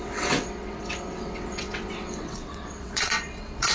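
Eating noises from two people eating rice and fish curry by hand: short wet squishing and smacking sounds, one about half a second in and two close together near the end.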